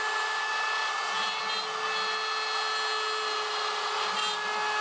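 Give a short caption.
CNC router with a quarter-inch spiral bit engraving grooves into a hardwood tabletop: the router motor's steady whine over the noise of the bit cutting wood, shifting slightly in pitch a few times.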